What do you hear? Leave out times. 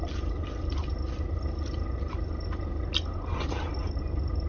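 Close-up eating sounds: chewing and fingers mixing rice with fish curry by hand, heard as many small clicks and smacks over a steady low hum.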